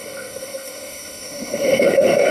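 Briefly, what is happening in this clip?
Scuba diver breathing through a regulator, three slow breaths.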